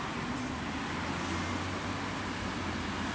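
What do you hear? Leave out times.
Outdoor ambience of road traffic.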